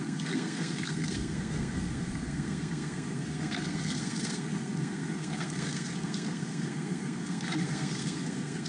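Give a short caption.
Steady rush of creek water running over rocks, with small splashes.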